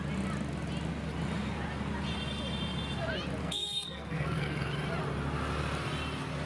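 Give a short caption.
Motorcycle and scooter engines running at low speed in street traffic, with people's voices throughout.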